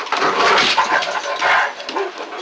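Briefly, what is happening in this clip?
A dog whining and barking as it plays with a basketball, with many knocks and scuffs as its paws and claws bat the ball across a parquet floor.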